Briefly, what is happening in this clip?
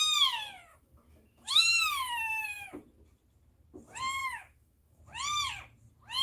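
Newborn kittens mewing over and over.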